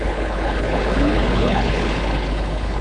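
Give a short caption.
Road traffic passing close.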